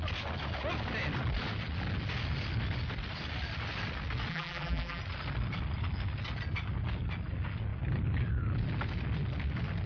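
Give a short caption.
Battle noise on an old film soundtrack: a continuous low rumble of distant artillery fire under dense crackling and clattering.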